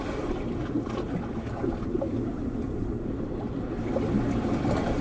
Fleury, France - recording in the rocks
recording the sea in the rocks
Captation ZoomH6
France métropolitaine, France, 26 December 2021, 16:20